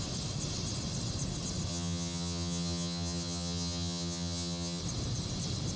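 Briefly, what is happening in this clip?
Turbine helicopter running on the ground: a steady, loud engine and rotor noise with a thin, high, constant whine.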